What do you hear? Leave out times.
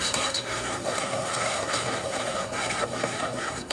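A whisk stirring flour into a hot butter, brown sugar and honey mixture in a saucepan, with quick, uneven scraping and clicking against the pan.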